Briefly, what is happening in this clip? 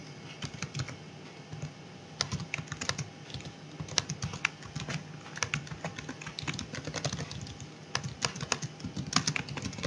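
Computer keyboard typing: irregular bursts of quick keystrokes with a few short pauses between them.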